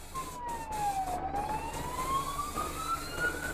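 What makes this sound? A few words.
siren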